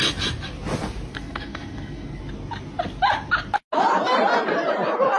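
People laughing, with a few knocks and short sharp sounds. About four seconds in, the sound cuts out for a moment and gives way to a denser, steady din.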